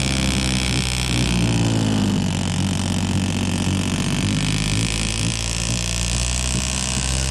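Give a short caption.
Electric desk fan running straight into a microphone: a steady motor drone under a loud rush of air.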